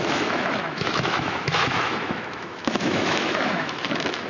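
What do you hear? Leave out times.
Aerial firework shells bursting.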